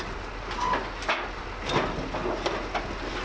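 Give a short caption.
Scrap metal clattering and banging as pieces are pulled off a pickup bed and thrown onto a scrap pile, in irregular bursts of knocks and clanks over a steady low rumble.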